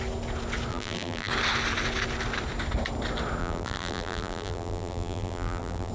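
Footsteps crunching through dry leaf litter and brush, with two sharp clicks a little after two and a half seconds in; the steps stop about three and a half seconds in.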